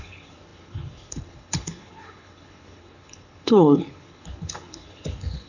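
Computer keyboard keystrokes: single key clicks at uneven intervals as a word is typed.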